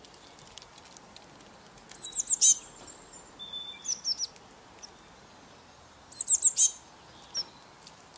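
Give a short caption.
Small songbirds calling.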